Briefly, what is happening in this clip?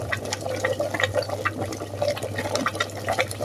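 Water boiling in a plastic bucket heated by two electrode plates carrying current, bubbling and popping in quick irregular crackles over a low steady hum.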